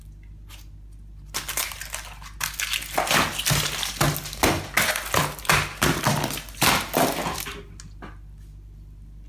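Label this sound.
cereal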